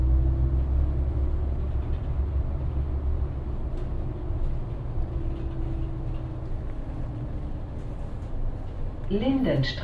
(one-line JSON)
{"title": "berlin, in the bus, station lindenstraße", "date": "2009-05-11 09:46:00", "description": "inside a city bus - automatic female voice station announcement of the next station stop\nsoundmap d: social ambiences/ listen to the people - in & outdoor nearfield recordings", "latitude": "52.51", "longitude": "13.40", "altitude": "36", "timezone": "GMT+1"}